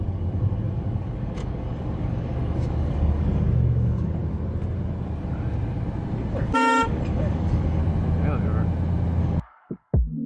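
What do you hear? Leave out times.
Roadside highway traffic noise with scattered clicks and knocks.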